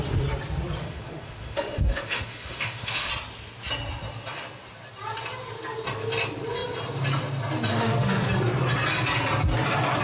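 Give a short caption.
Indistinct voices in the background.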